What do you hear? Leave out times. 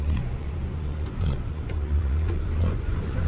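Busy road traffic.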